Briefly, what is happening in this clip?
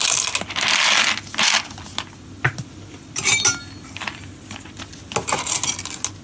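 Roasted coffee beans clattering and rattling as they are tipped from plastic bottles and measured with a copper scoop into a plastic cup.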